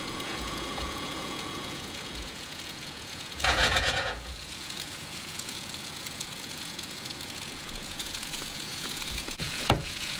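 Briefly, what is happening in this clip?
Propane burner of a Coleman Triton camp stove running with a steady hiss.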